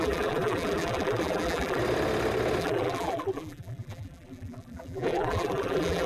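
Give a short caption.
Serger (overlock sewing machine) running, stitching the sides of PUL-and-fabric bag pieces in a continuous chain.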